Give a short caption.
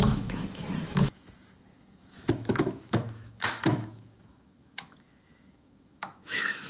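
Glossy slime poked and pressed with fingertips, making sharp clicks and pops.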